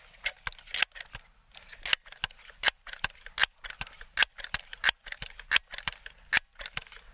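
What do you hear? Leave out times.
Crosman 1322 multi-pump pneumatic .22 pellet pistol being pumped up.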